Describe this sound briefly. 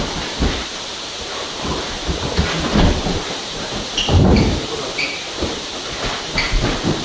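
Sparring with boxing gloves: irregular dull thuds of punches landing on gloves, headgear and bodies, with short high squeaks of shoes on the floor over a steady hiss.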